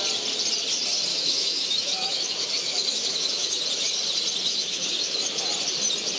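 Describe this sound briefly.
Dense chorus of many caged show finches singing and chirping at once: a continuous high twittering that keeps up without a break.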